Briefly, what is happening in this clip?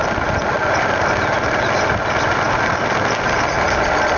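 Motorcycle engine running steadily while riding, mixed with wind and road noise.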